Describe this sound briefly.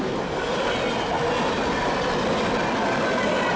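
A long freight train of open-top hopper cars rolling past close by, steady and loud: steel wheels clacking irregularly over the rail joints, with wavering high wheel squeal.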